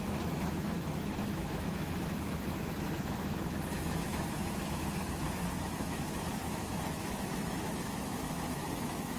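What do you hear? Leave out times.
Sant combine harvester running under load while cutting and threshing wheat: a steady heavy engine drone with dense mechanical noise from the header and threshing works.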